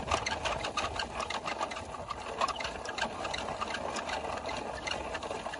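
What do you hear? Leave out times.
Small motor and plastic gears of a toy garbage truck's rear packer running steadily, with a rapid clicking, as the packer draws grass and leaves out of the hopper.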